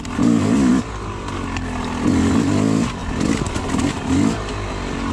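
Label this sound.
dirt bike engine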